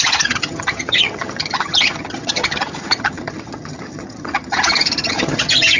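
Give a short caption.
A flock of budgerigars chattering: a busy, continuous mix of short chirps, warbles and squawks from many birds at once.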